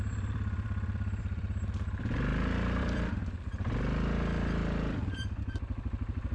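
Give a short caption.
ATV engine running as it is ridden, its note stepping up and down several times with the throttle.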